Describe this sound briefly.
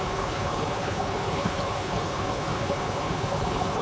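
Hoover WDYN 11746 PG8 washer-dryer spinning empty at 1400 rpm. Its inverter motor, drive belt and drum pulley make a steady whir with a few constant tones.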